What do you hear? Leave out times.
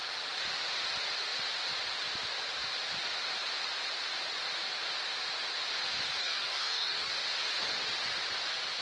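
Heavy rain pouring steadily onto trees and grass.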